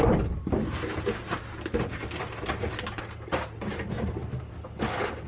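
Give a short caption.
Cardboard boxes and foam packing being handled: a string of knocks, scrapes and rustles as a solar charge controller is lifted from its box.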